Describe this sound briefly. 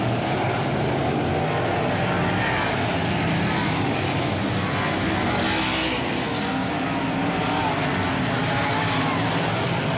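A pack of dirt modified race cars running at racing speed on a dirt oval: a loud, continuous din of several engines that swells and eases as the cars pass and recede.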